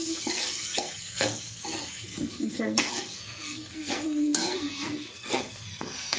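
A metal spoon stirring and scraping poha (flattened rice) and vegetables around a hot pan, in irregular strokes over a light sizzle, as the poha is mixed in with the cooked vegetables.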